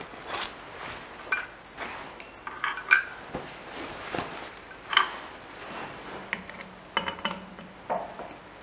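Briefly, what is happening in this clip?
Metal tools and parts being handled at a milling machine, not under power: scattered clinks and knocks, some ringing briefly.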